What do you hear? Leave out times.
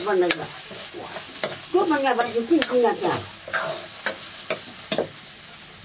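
A metal ladle stirs and scrapes frying potato curry in an iron wok, with sharp clicks of the ladle against the pan and squealing scrapes over a steady sizzle.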